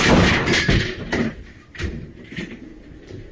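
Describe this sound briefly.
A shotgun shell going off on a desk.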